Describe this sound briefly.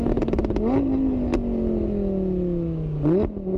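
A motor vehicle engine revving, its pitch climbing and falling over and over with sudden jumps.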